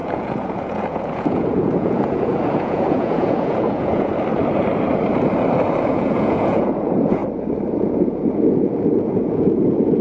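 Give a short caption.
Steady rolling rumble of small wheels on rough tarmac, with wind on the microphone.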